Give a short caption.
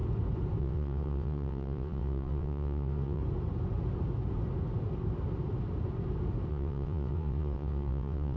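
Steady low rumble of a car driving at highway speed, road and engine noise with no change in pace.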